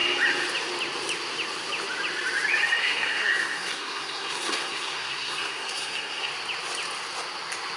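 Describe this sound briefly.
Forest ambience of steady insect hiss.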